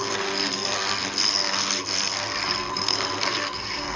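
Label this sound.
wood lathe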